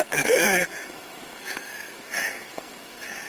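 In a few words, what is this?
human voice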